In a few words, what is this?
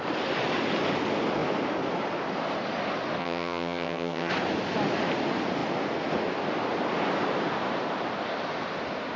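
ocean waves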